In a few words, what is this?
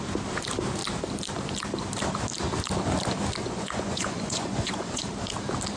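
fingers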